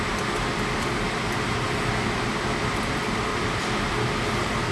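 Steady mechanical hum of room machinery, with several steady low tones in it.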